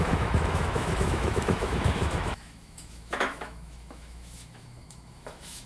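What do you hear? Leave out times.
Wheeled suitcase rattling and footsteps clattering over frozen pavement against street noise.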